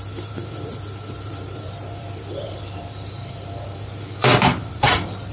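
A black pepper shaker being shaken over a bowl of seasoned meat: two short, sharp bursts about half a second apart near the end, otherwise near-quiet room tone with a few faint ticks.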